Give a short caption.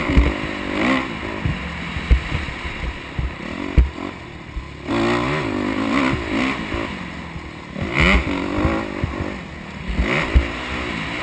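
Motocross dirt bike engine revving up and falling back over and over as the bike is ridden around a dirt track, heard from the rider's helmet. Frequent sharp thumps and clatter break in throughout.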